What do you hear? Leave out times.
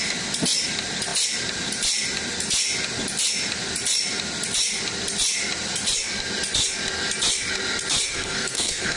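Umiya automatic saw-sharpening machine grinding a sawmill band saw blade tooth by tooth.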